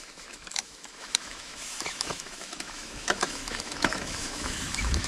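Ibis Ripmo full-suspension mountain bike rolling down a dirt and gravel fire road: tyre noise with scattered sharp ticks from stones and the bike, growing louder as it picks up speed. A low rumble of wind on the microphone comes near the end.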